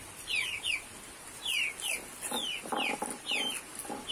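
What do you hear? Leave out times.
Chickens clucking now and then among many short, high, falling peeps that keep coming, the sound of a hen with chicks.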